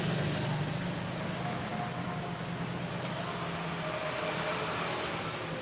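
A steady low mechanical hum under a faint even hiss, with no distinct events.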